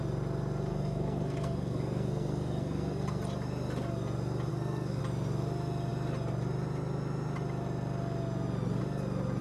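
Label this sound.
engine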